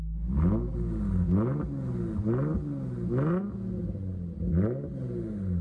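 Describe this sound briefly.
2021 Lexus IS 350 F Sport's 3.5-litre V6 through a Kinney's Street Demon performance exhaust with quad tips. It idles low and steady.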